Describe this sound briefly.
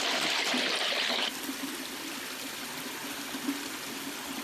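A small rocky brook running over and between stones: a steady rush and trickle of water that jumps abruptly in loudness a few times.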